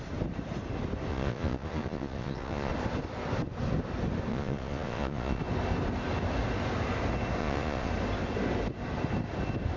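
Double-stack container train rolling past: a steady rumble and rattle of the well cars' wheels on the rails. A faint high whine joins about halfway through and holds.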